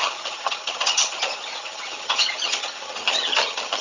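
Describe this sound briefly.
Quick, irregular scuffs and squeaks of a small hand mop rubbed along gym bleacher seats, along with shoes scuffing on the bleacher boards.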